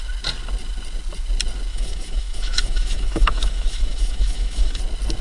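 Metal carabiners and climbing hardware clinking as they are handled on a rope harness: about five sharp clicks, the loudest about three seconds in, over a steady low rumble on the microphone.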